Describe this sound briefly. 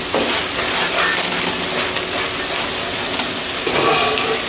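Wooden spatula stirring minced onions and spice paste as they sizzle in a nonstick pan, scraping the pan's surface with scattered clicks.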